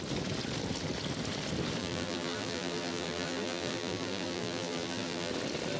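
Heavy rain pouring onto flooded pavement and puddles: a loud, steady rushing hiss with a deep low rumble under it.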